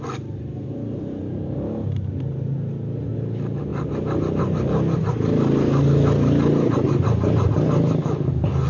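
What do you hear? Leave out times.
Hacksaw blade scraping a groove into the skirt of an aluminium motorcycle piston, cutting shallow oil-retaining grooves.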